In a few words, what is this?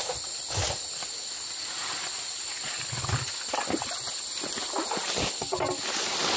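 knocking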